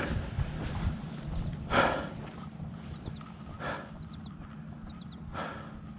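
A man panting hard and out of breath: about five heavy breaths, roughly two seconds apart, the loudest about two seconds in.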